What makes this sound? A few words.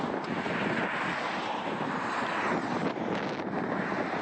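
car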